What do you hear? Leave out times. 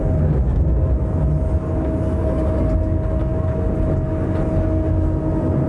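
Diesel engine and hydraulics of a log-grapple material handler running steadily under load as the grapple swings, grabs and lifts logs, a low drone with a steady whine over it.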